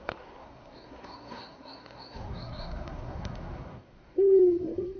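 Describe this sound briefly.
A bird sings a quick run of short high repeated notes.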